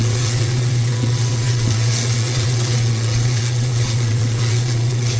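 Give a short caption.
Diced onions sizzling steadily as they sauté in an Instant Pot's stainless inner pot, stirred with a silicone spatula, over a steady low hum.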